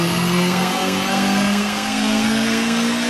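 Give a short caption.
Honda Civic Type R FN2's K20 2.0-litre four-cylinder engine on a full-throttle power run on a rolling-road dyno, breathing through a Piper exhaust manifold, sports cat and M2 cat-back exhaust.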